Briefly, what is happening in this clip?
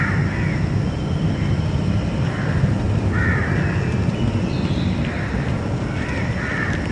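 Crows cawing.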